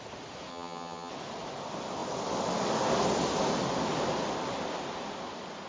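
Sea surf: a wave builds, breaks on the shore at its loudest about two and a half to three and a half seconds in, then fades.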